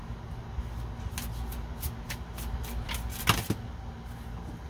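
Tarot cards being shuffled and handled: a string of light card snaps, with a short, louder run of flicking about three and a half seconds in, over a steady low hum.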